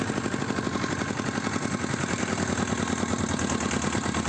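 Homemade tractor's Lifan 6.5 hp single-cylinder four-stroke engine running steadily with an even, fast chugging as the tractor drives along, heard from the driver's seat.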